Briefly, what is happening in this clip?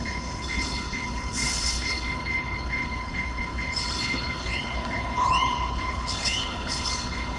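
Commuter train's diesel locomotive idling at the platform.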